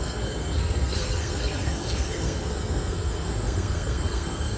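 Steady outdoor insect trilling with a low rumble of wind underneath and a few faint chirps.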